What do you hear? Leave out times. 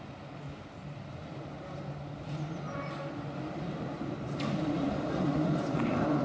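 A 1936 Düwag tramcar running on its track.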